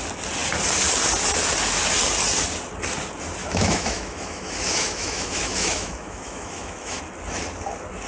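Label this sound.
bubble wrap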